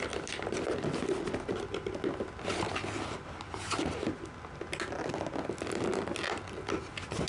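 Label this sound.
plastic bag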